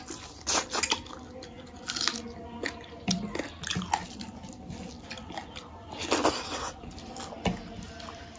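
Close-miked eating: chewing and biting on a mouthful of rice and mutton curry eaten by hand, with several short, sharp crunches and mouth smacks spread through it.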